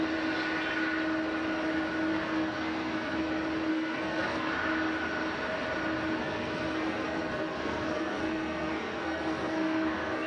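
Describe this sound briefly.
Jet airliner engines running steadily: a continuous rush with a few held humming tones, little change in level throughout.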